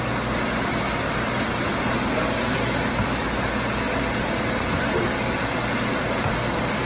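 Steady mechanical hum, with a few light clicks of serving utensils and food being set down on plates.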